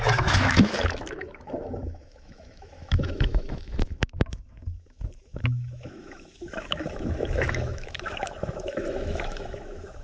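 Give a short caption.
Action camera in a waterproof housing being handled and dipped in shallow sea water: knocks and splashes against the case.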